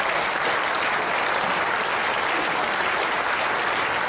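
Studio audience applauding, a steady dense clapping that runs on evenly.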